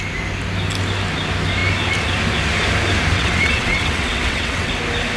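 Steady outdoor background noise with small birds chirping: a quick run of repeated high chirps, about four a second, and a few short rising calls.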